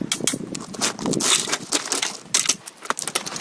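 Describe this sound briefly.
Loose stone ballast crunching and clinking in quick, irregular clicks as it is worked around the sleepers with a long-handled bar and a hammer.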